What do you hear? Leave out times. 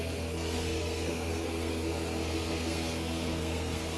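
Carpet-cleaning hot-water extraction machine running steadily, a continuous hum and hiss of its vacuum drawing through the wand as it sprays and sucks back water from carpet tiles.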